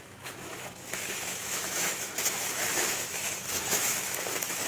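Thin plastic wrapping bag crinkling and rustling as a small satellite speaker is pulled out of its packing and unwrapped, picking up about half a second in.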